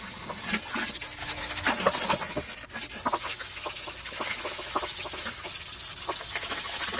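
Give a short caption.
Soapy water sloshing and splashing in a sink while a greasy car AC compressor is scrubbed under the spray from a small submersible pump's hose and brush, with irregular knocks and clicks as the part and hose are handled against the sink.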